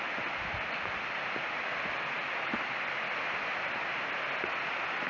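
Steady hiss of rushing water in a mountain gorge, with a few light clicks of footsteps on a gravel-strewn concrete path.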